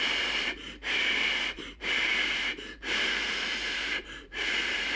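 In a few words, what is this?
blowing on food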